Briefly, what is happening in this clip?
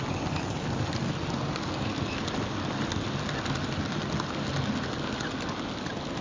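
OO gauge model coal train running past: the small model locomotive's motor and the coal wagons' metal wheels rattling and clicking steadily along the track.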